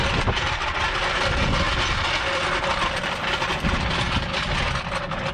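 Steel floor jack's small wheels rolling and rattling over rough asphalt as it is pushed along, with an engine idling underneath.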